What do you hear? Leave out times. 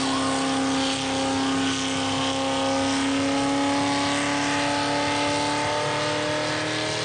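Dodge Charger police car doing a burnout, its engine revving hard with the rear tyres spinning in thick smoke.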